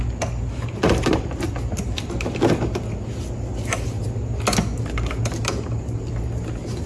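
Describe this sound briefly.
Irregular metallic clicks and clinks of a socket on a long extension bar being fitted and worked on a hard-to-reach bolt behind a BMW N55 engine's oil filter housing.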